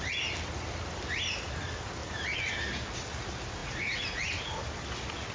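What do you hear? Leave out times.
Steady rain falling.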